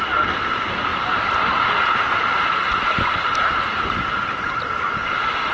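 Small sea waves lapping and sloshing around a camera held at the waterline: a steady watery noise with a few faint ticks of splashing.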